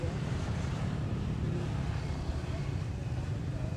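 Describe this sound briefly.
Steady low outdoor background rumble with a few faint, distant voices.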